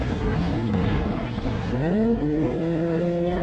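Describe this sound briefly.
Motocross dirt bike engine revving hard, its pitch rising and falling quickly as the throttle is worked.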